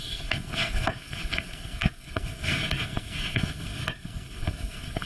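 Footsteps on a wooden pier deck, sharp knocks about every half second to a second, with a faint hiss between them.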